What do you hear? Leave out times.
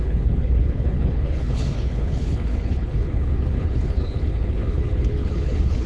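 Steady low rumble of outdoor airfield ambience, with a faint steady high tone underneath.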